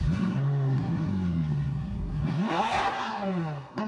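Car engine revved twice, the revs climbing quickly and falling away slowly each time, with another rev starting near the end.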